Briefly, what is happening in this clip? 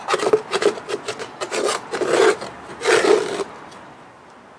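Repeated scraping and rubbing strokes as thick pond-mud slurry is scraped out of a plastic flowerpot into another pot. They come in three spells after a quiet start.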